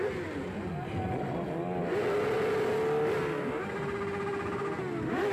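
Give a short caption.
Sport motorcycle engines revved hard on the spot, their pitch sweeping up and down in repeated blips that overlap one another.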